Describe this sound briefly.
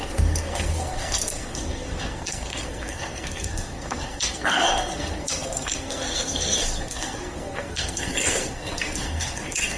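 Close-up eating sounds: fingers scooping rice and fish curry from ceramic plates, with irregular clinks of metal rings against the plates, and chewing.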